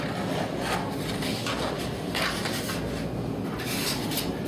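Puzzle lamp pieces being handled and hooked into one another: the stiff pieces rub, slide and click against each other in short, irregular bursts, over a steady low background hum.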